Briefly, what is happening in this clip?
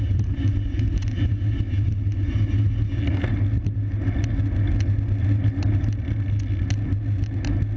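Steady, loud wind rumble on the microphone with road and tyre noise from a road bicycle riding at race speed, with scattered small ticks and rattles.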